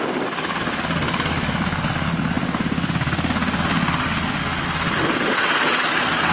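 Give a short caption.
Airbus NH90 TTH helicopter hovering low and setting down: steady rotor beat over the high whine of its twin turboshaft engines.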